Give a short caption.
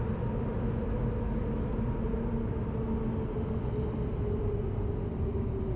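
Singapore Downtown Line MRT train running through a tunnel, heard from inside the carriage: a steady rumble of wheels on track with a motor whine.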